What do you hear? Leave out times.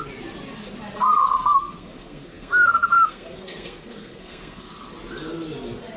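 Caged zebra dove (perkutut) singing its rapid rolling coos.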